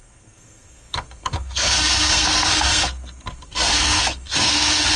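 Cordless drill-driver driving screws into a monitor's sheet-metal back cover: a few clicks, then the motor runs in three bursts, the first the longest.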